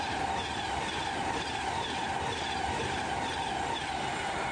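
Passenger railway coaches rolling past at speed close by: a loud, steady rumble of wheels on rail with a regular clickety-clack from the bogies passing over rail joints, about twice a second.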